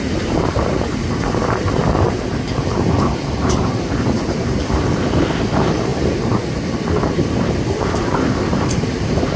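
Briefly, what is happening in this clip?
Wind buffeting the microphone over the steady wash of sea waves on a beach.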